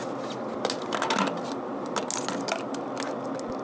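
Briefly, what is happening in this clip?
Small clicks, taps and rustles of desk items being handled and set in place: a plastic desk lamp, a clip-on webcam being clamped on, and a book being moved, with faint room tone between them.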